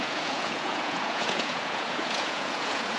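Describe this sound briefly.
Shallow rocky creek running steadily, with water pouring over a small ledge between boulders in a continuous rushing splash.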